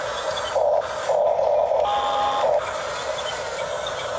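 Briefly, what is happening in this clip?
Electric drive motors and gearboxes of a Huina 1569 RC bulldozer whirring as it drives forward on its tracks over dirt.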